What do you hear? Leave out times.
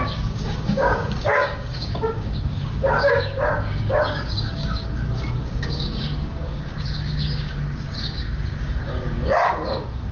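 Husky puppies giving short yips and small barks in clusters while they play-fight.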